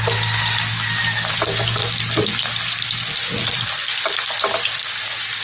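Sliced onion, garlic and ginger frying in hot oil, sizzling and crackling, while a metal spatula stirs and scoops them out of a granite-coated pan. Two sharp spatula knocks come near the end.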